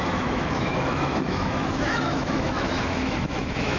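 Steady, loud low rumbling noise with faint voices mixed in, and a few brief high-pitched sounds about halfway through.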